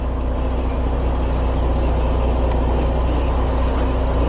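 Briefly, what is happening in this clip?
Freightliner Cascadia heavy truck's diesel engine idling steadily, just after starting, with a strong low hum.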